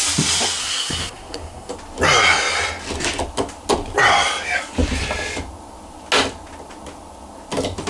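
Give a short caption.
Shop-made wooden clamps with threaded steel rods being cranked tight on a glued-up board: irregular knocks, clicks and scraping of wood and metal.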